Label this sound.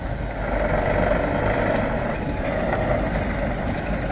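truck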